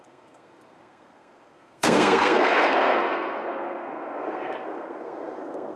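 A single shot from a .338 Lapua Magnum bolt-action rifle (Pierce action in an Accuracy International chassis): one loud, sharp report about one and a half seconds in, followed by a long echo that fades away over about four seconds.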